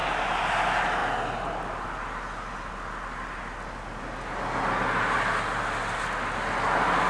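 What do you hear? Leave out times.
Road traffic: cars passing on a multi-lane road, tyre and engine noise swelling and fading as vehicles go by.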